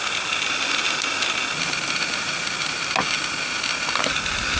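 One sharp click about three seconds in, with a few fainter ticks, over a quiet steady outdoor background hiss.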